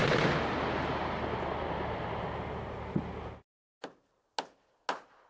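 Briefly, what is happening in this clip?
Machine-gun fire in three long bursts, with a rumbling echo and scattered single shots between them.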